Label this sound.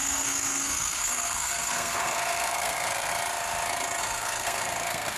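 jigsaw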